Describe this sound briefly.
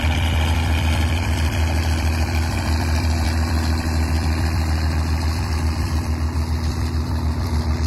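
Volvo BM tractors' diesel engines running steadily under load while pulling mounted ploughs, a loud, constant low drone.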